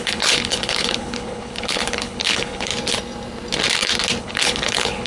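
Clear plastic bag crinkling as hands squeeze a small foam squishy inside it: short irregular crackles in three bunches, near the start, in the middle and a little before the end.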